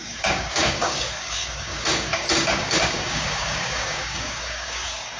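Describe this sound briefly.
Wooden spoon knocking and scraping against a non-stick frying pan while stirring cheese melting in hot milk.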